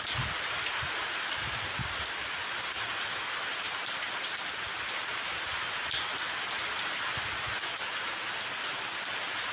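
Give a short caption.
Steady rain falling on a paved terrace and potted plants, with scattered sharper drops ticking.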